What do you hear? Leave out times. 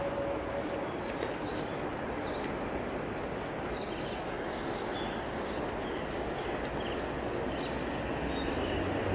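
Steady outdoor background noise with scattered short bird chirps.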